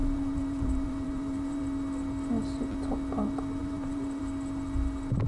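A steady electrical hum holding one pitch, with a fainter higher overtone, plus a few short knocks just after the start and near the end.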